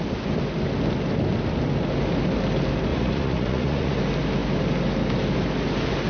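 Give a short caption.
Steady deck noise of a ship at sea: a low machinery hum under a constant rushing of wind and water.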